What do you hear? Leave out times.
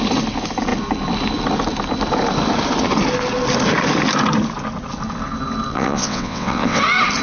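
Tamiya CC-01 radio-controlled crawler driving: its 55-turn brushed electric motor and gearbox whirring, with scattered clicks and knocks from the tyres and chassis over dirt and rock.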